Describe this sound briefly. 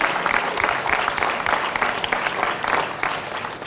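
A crowd applauding, many hands clapping.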